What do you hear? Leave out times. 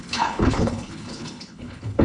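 Hand tools and metal fittings clinking and knocking in an irregular series as braided oil lines are worked loose from a Chevy V6 race engine.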